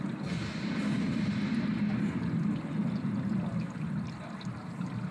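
Water from the car's artificial rain system running and trickling steadily inside the cabin, with a brighter hiss of spray for about two seconds near the start.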